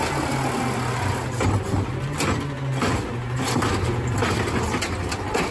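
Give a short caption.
Natural-gas engine of a Peterbilt 520 side-loading garbage truck running steadily while its automated arm lifts a recycling cart, shakes it empty into the hopper and sets it back down. Repeated clatters and bangs of the cart and recyclables tumbling into the truck ring out over the engine hum.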